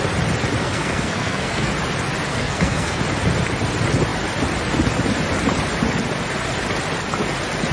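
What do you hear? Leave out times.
Heavy rain pouring steadily.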